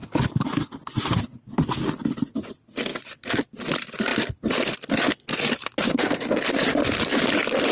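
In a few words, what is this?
plastic bag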